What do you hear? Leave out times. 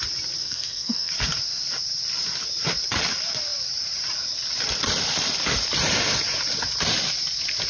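Insects keep up a steady, high-pitched drone.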